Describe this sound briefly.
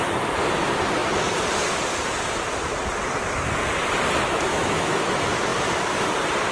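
Ocean surf breaking and washing up a sandy beach.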